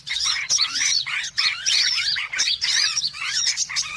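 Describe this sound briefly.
Dense, non-stop high chirping and twittering of many small birds calling over one another, a bird-lure (pikat) recording meant to draw birds in.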